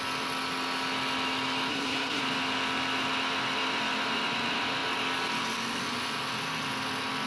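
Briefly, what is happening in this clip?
Pressure washer running steadily, a constant motor hum under the hiss of its water jet spraying across an air-conditioner's aluminium coil fins.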